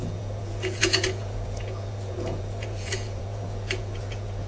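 A few light taps and soft knocks, about a second in, near three seconds and near four seconds, as rice-dough dumplings are set into an aluminium idli plate, over a steady low hum.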